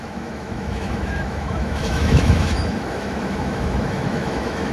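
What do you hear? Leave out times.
Diesel locomotive's engine running as it draws a train of coaches slowly closer, growing steadily louder.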